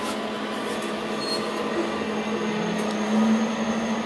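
KONE passenger elevator car travelling down: a steady mechanical hum with thin high whines, the low hum growing stronger about three seconds in.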